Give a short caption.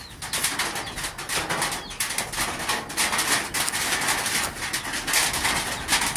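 Rain drumming on an iron sheet roof: a dense, uneven patter of drops.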